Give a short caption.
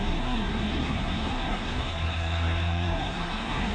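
Hobby stock race car's engine heard from inside the cabin, running hard at racing speed with wind and road noise.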